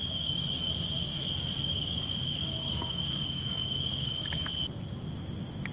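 Insects calling in a steady, high-pitched drone of several pitches at once. It drops off suddenly about four and a half seconds in, leaving only a faint trace of the drone.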